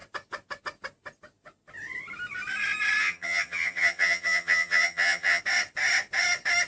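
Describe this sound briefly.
Female red junglefowl cackling.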